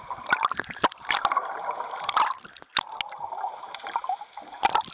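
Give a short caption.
Muffled water rushing and gurgling past a GoPro Hero 3's waterproof housing underwater, crossed by frequent sharp clicks and knocks.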